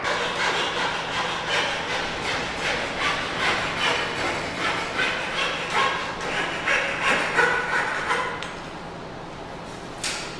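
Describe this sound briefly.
Hammer blows driving wooden ribs down into a birchbark canoe hull.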